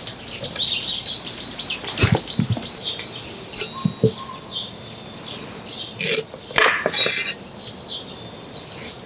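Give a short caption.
Chef's knife slicing a carrot on a wooden cutting board.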